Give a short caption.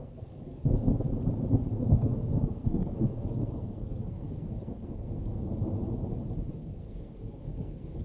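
Thunder rumbling in heavy rain.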